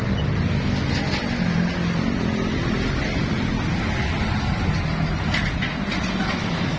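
Heavy diesel trucks passing close by in slow traffic: a steady low engine drone mixed with tyre and road noise, its pitch shifting as each truck goes past.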